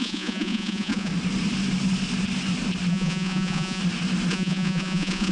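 Bombardier Sea-Doo jet ski running steadily at speed, its engine a constant drone under the rush of wind and spray on the microphone.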